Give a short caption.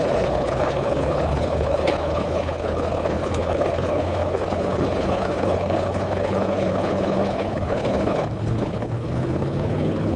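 Open-wheel dirt-track race car's engine heard onboard, running hard around the oval.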